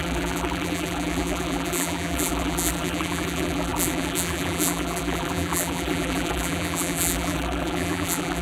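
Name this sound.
machine hum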